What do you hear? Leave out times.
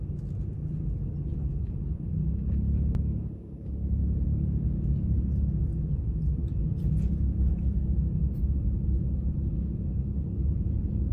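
Low rumble of a vehicle's engine and tyres heard from inside the cabin while driving, the engine note shifting in pitch now and then, with a few faint ticks.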